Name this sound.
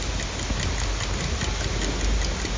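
clock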